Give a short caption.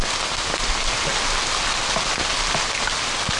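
Rain falling on rainforest foliage.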